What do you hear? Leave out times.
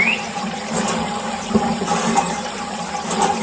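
A thin stream of water pouring and splashing onto a muddy toy tractor, a steady trickling wash.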